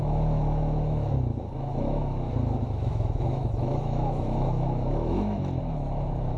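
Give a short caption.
Honda Rancher 420 ATV's single-cylinder four-stroke engine running under way, revving up and dropping back several times as the throttle is worked.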